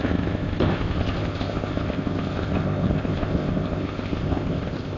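Small boat engine running steadily with an even hum, and a single knock about half a second in.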